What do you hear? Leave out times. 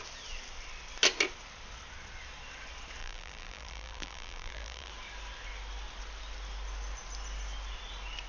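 Charcoal grill with quail on metal skewers: faint sizzling under a steady low rumble, with a few sharp clicks.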